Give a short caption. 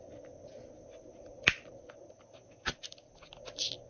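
Glossy slime being worked by hand: scattered sticky clicks and pops, with stretches of dense crackling and tearing as it is stretched and pressed, over a faint steady hum.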